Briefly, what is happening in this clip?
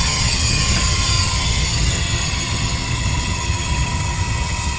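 Electric motor and rotor of an MJX F45 RC helicopter in flight: a steady high whine whose upper tones sweep up and down as it flies around. A low rumble of wind on the microphone runs under it.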